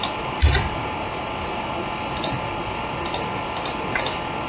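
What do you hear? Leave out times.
Computer mouse clicks and keyboard key presses: scattered sharp clicks.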